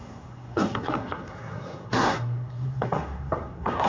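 A thin board set down on a workbench, with a short scrape about two seconds in, and a run of sharp knocks and clinks as small tools and hardware are picked up and moved about on the bench, the loudest near the end.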